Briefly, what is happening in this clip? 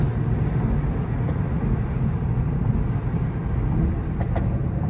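Straight-piped exhaust of a BMW E60 535i's N54 twin-turbo straight-six, heard from inside the cabin while the car cruises at steady throttle. It is a loud, low, continuous sound.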